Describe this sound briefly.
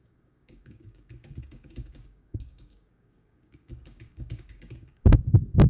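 Typing on a computer keyboard: irregular runs of keystrokes.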